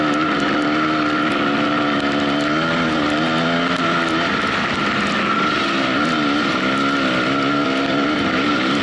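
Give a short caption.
Off-road motorcycle engine running under constantly changing throttle, its pitch wavering and rising and falling as the bike is ridden.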